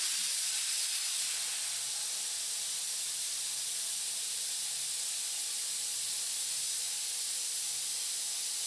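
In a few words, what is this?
plasma cutter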